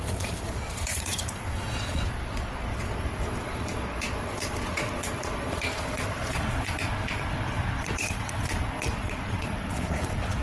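Scattered, irregular faint clicks and light crunches of a tegu's jaws working on a giant African land snail's shell, not managing to crush it.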